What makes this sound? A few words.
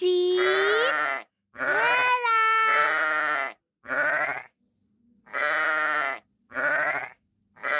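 sheep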